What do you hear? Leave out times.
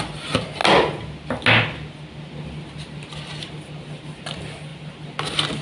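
Domino tiles clicking as they are handled, set down and slid into place on a cloth-covered table.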